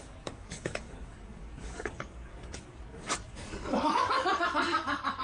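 A person laughing in quick repeated bursts, starting about three and a half seconds in. Before it there are a few scattered soft knocks.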